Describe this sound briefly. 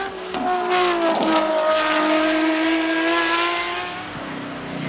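A Ferrari FXX K track car's engine revving hard as it accelerates past.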